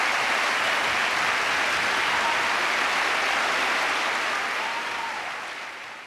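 A large audience applauding steadily after a poetry reading, fading out over the last two seconds or so.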